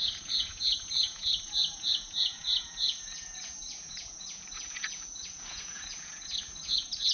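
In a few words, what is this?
bird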